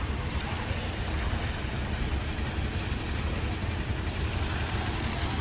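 A small engine-driven water pump running steadily, with water gushing from its hose into the flood mud.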